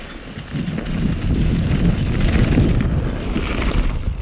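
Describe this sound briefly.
Wind buffeting the microphone, rising and falling in uneven gusts, with a heavy low rumble.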